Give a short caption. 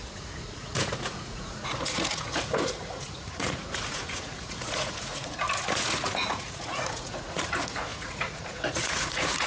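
Chickens moving about, with irregular rustles, scratches and flapping and a few light knocks.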